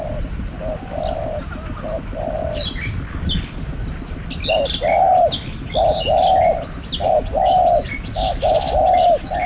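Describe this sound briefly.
Spotted doves cooing.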